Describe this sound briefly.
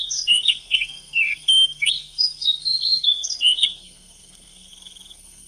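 Oriental magpie-robin (kacer) singing.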